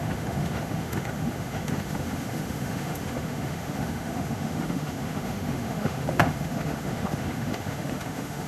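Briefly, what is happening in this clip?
Water in a canning pot bubbling steadily at a boil, with an odd click.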